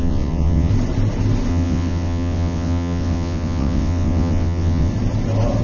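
Steady low rumble and hum on board a dry cargo ship in a storm: the ship's engine running, with wind and heavy seas breaking against the hull.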